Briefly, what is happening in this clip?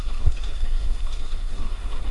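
Water sloshing and splashing as a hooked fish thrashes at the surface close to a wading angler, with scattered small ticks, over a steady low rumble on the microphone.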